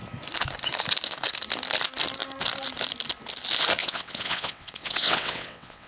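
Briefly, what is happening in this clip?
Foil wrapper of a 2007 Bowman Sterling football card pack being torn open and crinkled by hand.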